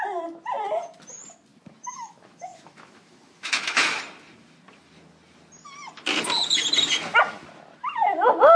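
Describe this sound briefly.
Jack Russell–beagle cross dog barking and yelping excitedly in a quick run of short, high calls.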